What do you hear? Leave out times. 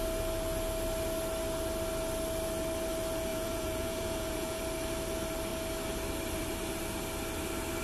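Aircraft gas turbine running steadily: a constant high whine over a loud rushing hiss.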